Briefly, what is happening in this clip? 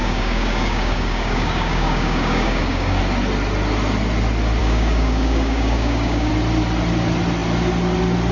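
Polregio SA138 diesel multiple unit at a station platform.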